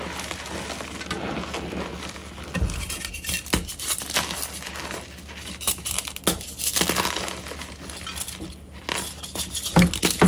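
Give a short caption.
Reformed gym chalk hearts, pink and white, crunching and crumbling as bare hands squeeze and snap them apart into loose chalk powder: a dense, irregular crackling with sharp snaps.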